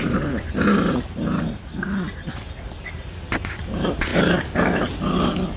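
Puppies play-fighting, giving short growls over and over, with a few sharp scuffling clicks from paws and bodies on the floor.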